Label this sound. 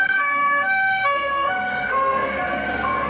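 siren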